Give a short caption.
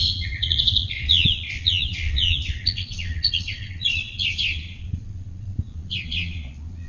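Songbirds singing.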